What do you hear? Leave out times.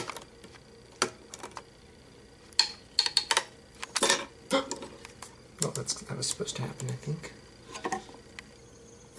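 A motherboard CPU socket's metal load plate and retention lever being pressed down and latched by hand over a freshly seated processor. Sparse sharp clicks and snaps come after a quiet start.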